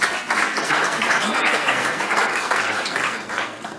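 Audience applauding, many hands clapping together; the applause comes up quickly and dies away near the end.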